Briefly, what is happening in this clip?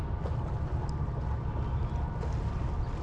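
A passenger ferry's engines running steadily under way: a continuous low rumble with a steady whine above it.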